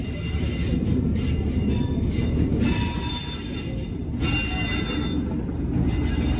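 Passenger coaches rolling past close by: a steady rumble of wheels on rail, with high-pitched wheel squeal coming and going, strongest from about halfway through. Near the end the Class 47 diesel locomotive pushing at the rear draws level.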